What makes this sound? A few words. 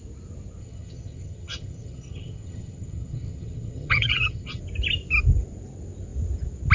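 bird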